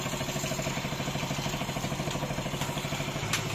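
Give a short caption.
Hero Super Splendor's single-cylinder four-stroke engine, freshly rebuilt with a rebored cylinder and new piston, running at idle with an even pulsing beat.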